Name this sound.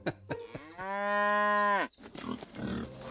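cow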